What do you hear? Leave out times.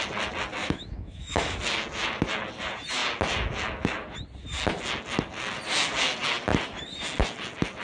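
Two Clickbait Brand Oktoberfest firework cakes firing at once: a fast, irregular run of sharp bangs from launching shots and bursting breaks over a steady whistling hiss.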